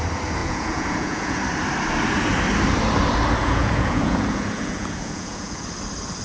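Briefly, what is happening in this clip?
A vehicle passing.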